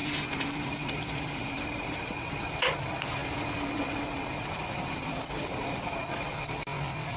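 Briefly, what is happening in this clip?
Crickets chirping steadily in a fast, even trill, with a few scattered clicks and knocks.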